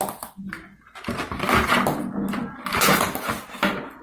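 Plastic felt-tip markers clicking and rattling as they are pulled out of a cardboard marker box and handled, an irregular string of knocks and rustles.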